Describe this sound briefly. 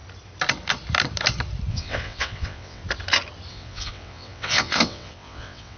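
Bolt of a Savage Mark II .22 rimfire rifle being worked by hand: a run of sharp metallic clicks and clacks as the spent case is extracted and a fresh round is fed from the single-shot loading tray.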